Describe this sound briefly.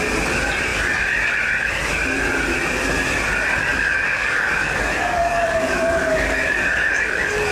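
The C.K. Holliday, a 4-4-0 steam locomotive, and its tender running along the track, heard from the tender: a steady rumble with a constant high squeal.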